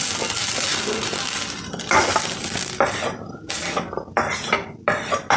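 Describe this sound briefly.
Wooden spatula scraping fried green chillies, garlic and curry leaves out of a metal kadai.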